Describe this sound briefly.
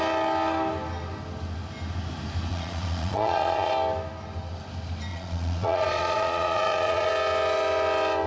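Norfolk Southern diesel freight locomotive sounding its multi-chime air horn in the grade-crossing pattern, long, long, short, long, over the steady low rumble of the locomotives.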